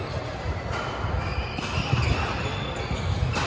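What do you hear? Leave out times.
Badminton singles play on a hall court: several sharp shuttlecock hits off racket strings, with sneakers squeaking on the court mats between them, over the constant noise of a busy sports hall.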